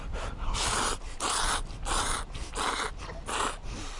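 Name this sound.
noodle slurping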